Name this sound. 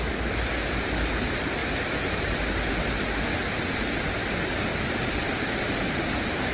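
stream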